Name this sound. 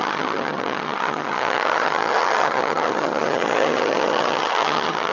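wind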